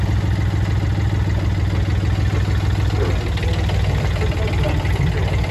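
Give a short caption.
Engine of a Watanabe tracked mini dumper running steadily with a fast, even beat.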